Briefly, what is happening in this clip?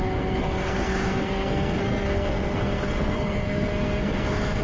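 Ola S1 Pro electric scooter at high speed, accelerating toward top speed: a steady whine that slowly rises in pitch, over heavy wind rumble on the microphone.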